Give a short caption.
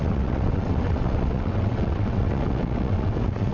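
Vehicle engine running at a steady speed while driving, with tyre rumble and wind on the microphone.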